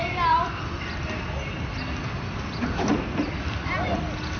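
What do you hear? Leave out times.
A small child splashing and paddling in a swimming pool: water sloshing and splashing in irregular bursts over a steady low rumble.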